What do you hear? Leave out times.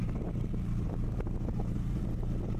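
Ferry's engine running with a steady, deep drone.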